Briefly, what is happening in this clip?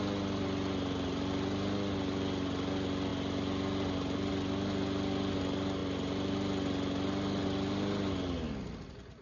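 Walk-behind lawnmower's overhead-cam engine starting.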